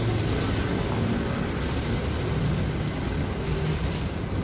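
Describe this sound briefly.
Plastic bubble wrap rustling and crinkling in irregular bursts as it is handled and wrapped around an object, over a steady low rumble.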